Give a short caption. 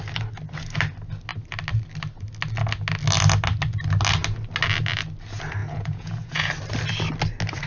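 Scissors snipping the thin ties that hold plastic toy parts to a cardboard box insert, amid the rustle and knock of the packaging and plastic pieces being handled.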